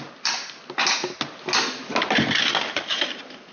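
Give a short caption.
Thin embossed stainless-steel heat-shield foil crinkling and rustling as it is handled, in a string of short crackles.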